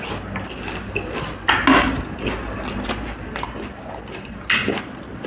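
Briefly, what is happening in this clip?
Close-miked chewing of crisp pani puri shells: irregular crunches and wet mouth sounds, with a few louder bites spread through.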